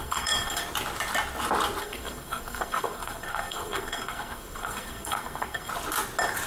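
Raw crab pieces being mixed by hand with onion paste and spices in a glass bowl: faint wet squishing, with the shells clicking against the glass and a few sharper clinks about half a second in and near the end.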